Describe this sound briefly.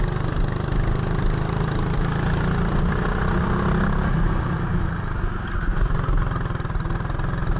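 Go-kart engine running at speed through a lap, recorded on board, its pitch rising and falling several times with the throttle, over a steady low rumble.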